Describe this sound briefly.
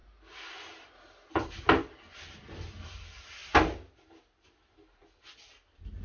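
A large wooden baseboard being lifted, turned over and laid back on a workbench.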